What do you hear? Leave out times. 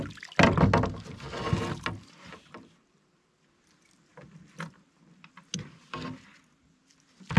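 Irregular bursts of water splashing and knocks against a canoe as a hooked smallmouth bass is fought at the boat's side, in two busy spells with a lull between.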